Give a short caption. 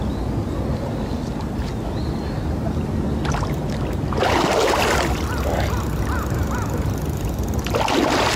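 A large hooked fish splashing and thrashing at the water's surface while it is being played close to the bank: two bursts of splashing.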